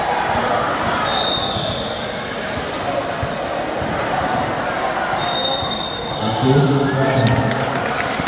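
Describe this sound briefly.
Basketball game sounds: a ball bouncing on a hard court amid scattered sharp knocks and shoe noises.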